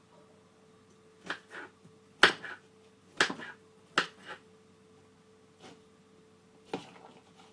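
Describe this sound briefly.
Kitchen knife knocking on a chopping board while dicing red onion, in scattered, irregular strokes, over a faint steady hum.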